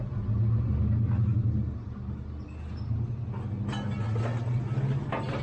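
Scrap-yard material handler with an orange-peel grapple: its engine drones steadily, swelling and easing as the hydraulics work. In the second half, scrap metal clatters several times as the grapple closes on it in the crate.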